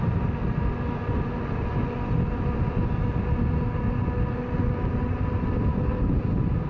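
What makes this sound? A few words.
wind noise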